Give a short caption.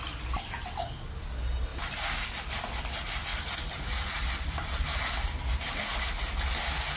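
Water poured from a steel tumbler splashing into a non-stick pan.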